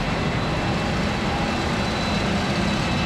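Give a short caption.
Claas Jaguar 970 forage harvester chopping maize under load, with a tractor alongside: a loud, steady mechanical drone with a constant whine.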